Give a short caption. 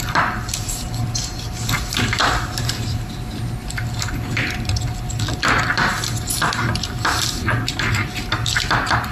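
Irregular small clicks, scrapes and rustles of hands handling wires and pushing plastic connectors together on an electric scooter's controller board, over a steady low hum.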